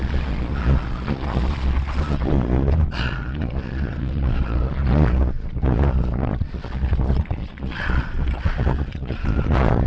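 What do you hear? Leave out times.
Strong wind buffeting the microphone with a loud, gusting rumble, and footsteps crunching across dry, cracked mudflat.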